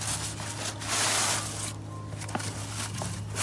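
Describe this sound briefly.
Scuffing and rubbing handling noise as a cardboard shipping box is touched and picked up, in several brief bursts over a steady low hum.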